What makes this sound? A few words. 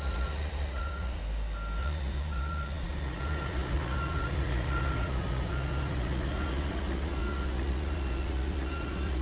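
backup alarm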